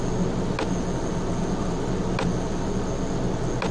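Computer mouse button clicking four times at uneven intervals, each a short sharp click, over a faint steady hum of room tone.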